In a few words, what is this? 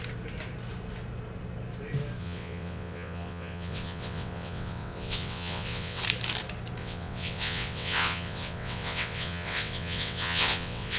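foil wrapper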